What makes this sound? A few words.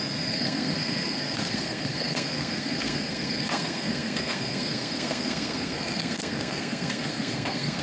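insect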